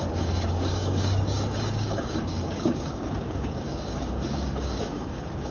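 Cloth rag rubbing wood balm into a yew picture frame, in runs of quick back-and-forth strokes.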